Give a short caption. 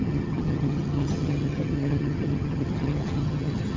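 Freight train cars, covered hoppers and tank cars, rolling past on their steel wheels: a steady rumble and rattle of wheels on the rail.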